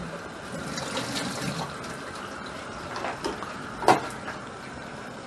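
Kitchen tap running a thin steady stream into a stainless-steel sink, with light handling rustles and a single sharp click about four seconds in.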